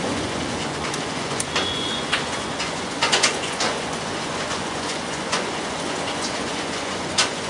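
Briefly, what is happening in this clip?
Steady rain falling, with frequent sharp drops striking a hard surface close by.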